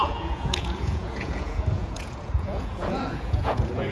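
Men's voices calling out at a distance on the pitch, in short bits over low background noise, with a few sharp knocks scattered through.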